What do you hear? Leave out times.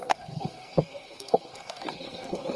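Scuba diver's regulator breathing heard underwater: exhaled bubbles gurgling in three long bursts, with a hiss of inhaling, over a steady hum.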